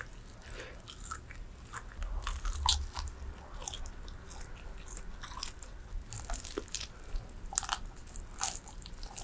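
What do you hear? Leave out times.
Close-miked eating of fried chicken: crunchy bites and chewing with many small crackles of the crispy coating.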